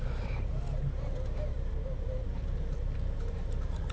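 Doosan 4.5-ton forklift's engine running steadily, heard from inside the cab.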